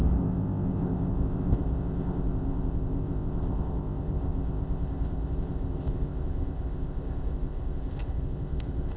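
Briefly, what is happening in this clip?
Steady road and engine noise heard inside a car cruising on a freeway, mostly a deep rumble, with a few brief clicks here and there.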